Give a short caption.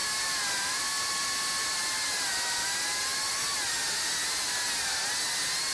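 FPV quadcopter's brushless motors and propellers whining loudly over a steady rush of air, the pitch rising and falling with the throttle.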